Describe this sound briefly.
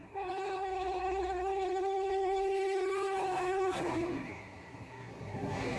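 Express train of LHB coaches passing through a station.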